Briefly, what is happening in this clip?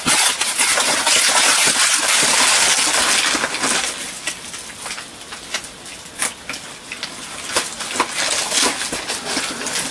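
Packaging being cut and torn open by hand.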